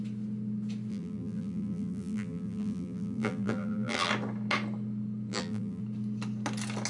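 Small plastic makeup items (lip balm tube, mascara, compact) clicking and clattering as they are handled and set down on a desk, with the loudest clatters about four seconds in and near the end, over a steady low hum.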